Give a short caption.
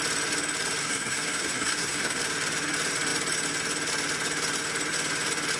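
Milling machine cutting a block of annealed cold-rolled steel.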